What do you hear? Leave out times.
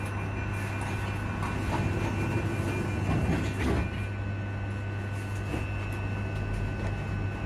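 Traction equipment cooling fans of an Alstom electric multiple unit running while the train stands still, heard from inside the passenger saloon as a steady low hum with several high steady whines.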